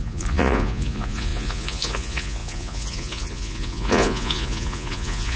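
Breaded chicken thighs frying in a skillet of oil held at about 300 degrees: a steady sizzle, with a brief louder surge about half a second in and again about four seconds in as each thigh is laid into the oil.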